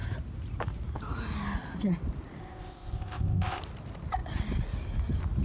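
Rustling and shuffling footsteps of people moving about on leaves and sticks, with a few sharp snaps or clicks. The rustling grows louder near the end.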